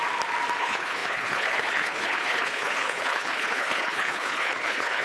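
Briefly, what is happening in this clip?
Audience applauding steadily: many people clapping at once in a dense, unbroken patter.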